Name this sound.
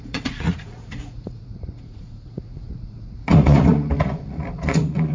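hose handling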